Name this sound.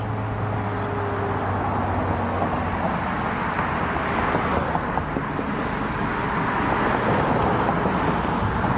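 siren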